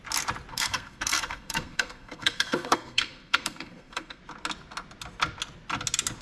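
Hand ratchet wrench clicking in quick, irregular runs as it backs out the 10 mm bolts holding the recoil starter on a snowmobile engine.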